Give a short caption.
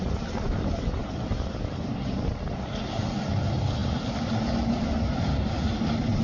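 Motorboat engines running at speed, a steady drone over rushing water spray, with wind noise on the microphone.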